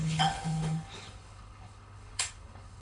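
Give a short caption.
A quiet kitchen with a steady low hum.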